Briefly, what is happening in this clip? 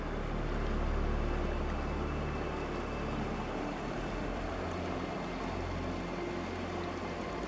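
Wind rushing and buffeting over the microphone as a gravel bike rolls down a mountain descent, a steady noise with heavy low rumble.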